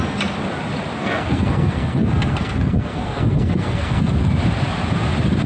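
Gusty typhoon wind buffeting the microphone in uneven rumbling surges as the gusts strengthen.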